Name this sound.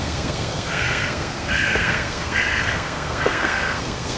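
crow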